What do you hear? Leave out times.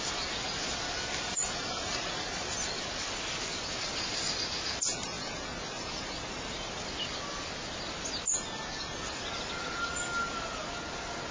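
Outdoor night ambience.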